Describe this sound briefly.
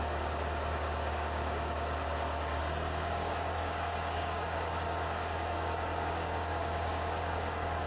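Dura-Patcher spray-injection pothole patcher running steadily, its engine and blower pushing air and aggregate out through the boom hose nozzle.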